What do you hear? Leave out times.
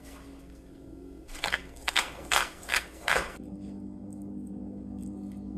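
A wire whisk stirring rice and water in a pot.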